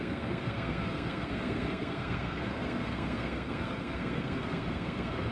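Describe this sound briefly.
Daelim Daystar 125cc V-twin motorcycle engine running steadily at cruising speed, mixed with wind and road noise on a handlebar-mounted microphone.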